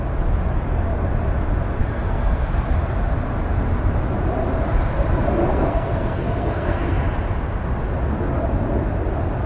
Muhlenberg College Hillel, West Chew Street, Allentown, PA, USA - Albright Graveyard Interruptions
This is a recording of N Albright Street, directly in front of a graveyard. The street is typically completely silent aside from wind, passing cars and occasional crows who make sounds in trees bordering the graveyard. This particular morning there were many passing cars, crowns and wind motions interrupting the silence.